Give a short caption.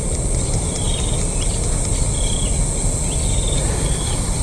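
Insects calling.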